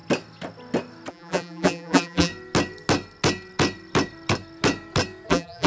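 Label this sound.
mortar and pestle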